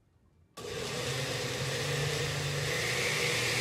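Countertop blender with a glass jar switched on about a second in, its motor running loud and steady as it purées cooked carrots with chicken stock. Its note changes about three seconds in as the mixture breaks down.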